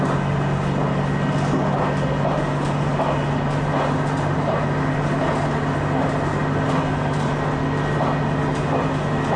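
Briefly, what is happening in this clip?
Diesel limited-express railcar running at speed along the track.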